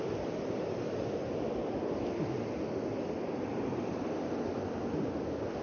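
Steady rushing of flowing river water, an even noise that stays at one level throughout.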